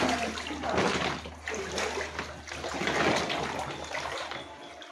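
Feet wading through ankle-deep floodwater indoors, the water splashing in a series of swishes about once a second that die away near the end.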